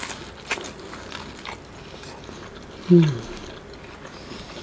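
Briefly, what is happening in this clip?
Close-up eating sounds of Mexican street corn being bitten and chewed off the cob: many wet mouth clicks and smacks, with a few short sounds that fall in pitch.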